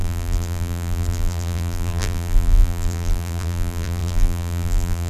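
Computer keyboard keys clicking now and then, a few separate keystrokes rather than steady typing, over a steady low hum.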